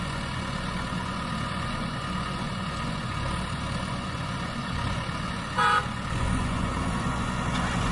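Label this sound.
backhoe loader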